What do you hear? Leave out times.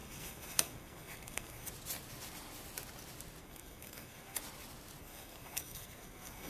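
Scissors slowly snipping through a quilted nylon coat, with irregular crisp clicks and the crackling rustle of the nylon shell and lining.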